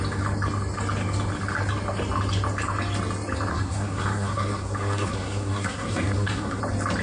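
Water trickling and dripping in a small tabletop fairy-house waterfall fountain: a continuous patter of small, irregular splashes over a steady low hum.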